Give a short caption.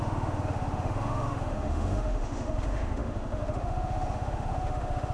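Yamaha R15's single-cylinder engine running at low speed, its note wavering as the bike creeps along.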